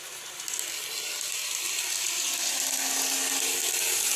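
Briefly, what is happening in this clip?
Model trains running on the layout track: a rattling clatter of small wheels on the rails with a faint motor hum.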